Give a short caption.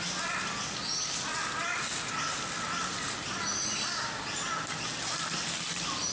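Birds chirping and calling in short repeated notes, over scattered scratching and rustling of dry leaf litter as Australian brushturkeys dig and kick at their nest mound.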